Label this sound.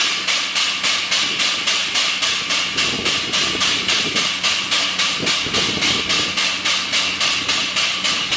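diaphragm pump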